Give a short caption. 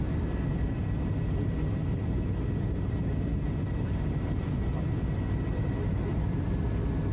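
Airbus EC130 tour helicopter in cruise, heard from inside the cabin: a steady, deep rotor and engine rumble with a faint high turbine whine over it.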